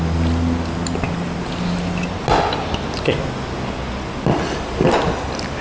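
Eating sounds close to the microphone: chicken being handled and chewed at the table, with four sharp clicks and knocks against the plates, the loudest a little under two and a half seconds in.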